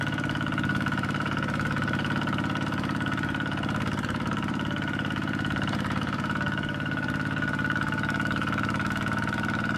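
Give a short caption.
Two-wheel walking tractor's single-cylinder diesel engine running steadily under load, hauling a loaded trailer through deep mud.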